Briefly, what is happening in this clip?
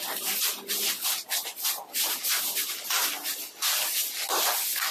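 Shovels and a hoe scraping through a gravelly sand-and-cement mortar mix on a concrete slab: repeated rough, gritty scrapes one after another as the mix is turned over by hand.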